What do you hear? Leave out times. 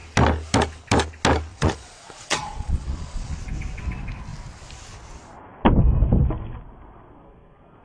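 Raw chicken breast being pounded flat on a wooden cutting board.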